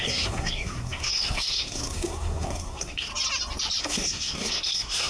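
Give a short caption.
A flock of zebra finches calling non-stop, many short high call notes overlapping in a constant chatter, with a few soft low thumps.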